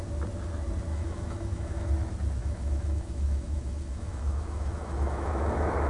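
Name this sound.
vehicle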